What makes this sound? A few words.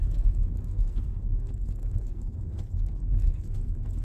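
car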